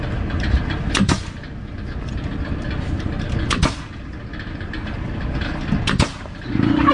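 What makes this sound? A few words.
staple gun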